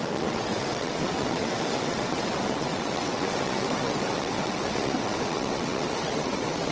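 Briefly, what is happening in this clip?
River water released through the open gates of a barrage, churning in heavy turbulent rapids below it: a loud, steady rush of water.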